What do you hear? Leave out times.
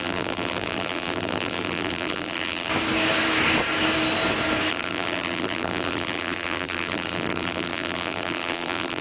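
Boeing 777-200 airliner's jet engines running during pushback, heard as a steady whine over a broad rush of noise.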